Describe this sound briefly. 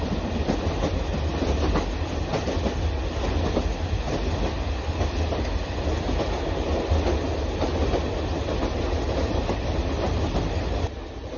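O scale model container trains rolling along their track, a steady rumble with clicking of wheels over the rail joints.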